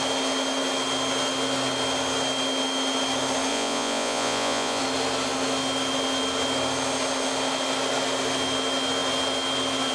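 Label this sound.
CNC router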